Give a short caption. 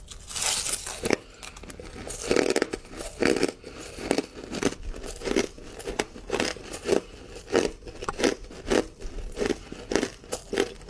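Crushed ice being chewed close to the microphone: a long run of crisp, rapid crunches. A metal spoon scrapes and scoops ice in a stainless steel bowl between mouthfuls.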